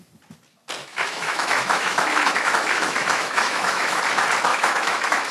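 Audience applauding, starting suddenly about a second in after a moment of near silence.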